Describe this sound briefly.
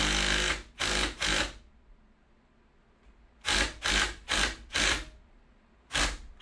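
Cordless drill driving a screw down into the wooden rail of a rocking chair, in runs of rapid, evenly spaced knocks with short pauses between them.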